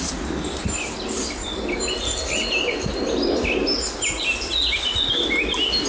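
Ducklings peeping, a run of short high peeps, over a low background rumble. A louder low rattling rumble starts near the end.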